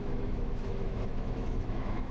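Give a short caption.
Diesel engine of a Karosa ŠM 11 city bus running as the bus drives, heard from inside the cabin.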